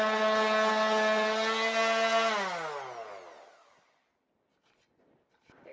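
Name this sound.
orbital sander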